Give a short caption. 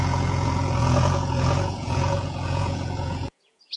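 Heavy diesel construction-machine engine sound running steadily.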